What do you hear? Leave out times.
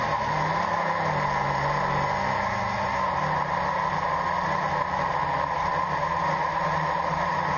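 Blade 350 QX quadcopter's electric motors and propellers running in flight, a steady drone heard from the camera mounted on the craft.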